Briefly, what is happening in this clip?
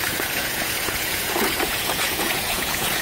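Steady outdoor background hiss, with scattered faint clicks and taps.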